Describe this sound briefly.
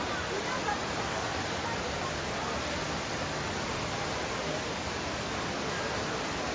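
Steady rush of falling water from the Rain Vortex, the indoor waterfall at Jewel Changi Airport, with faint voices of people around it.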